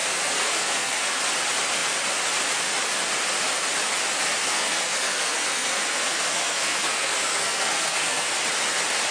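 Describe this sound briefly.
Hogenakkal Falls: a steady, loud rush of white water pouring over rock ledges close by, with no break or change.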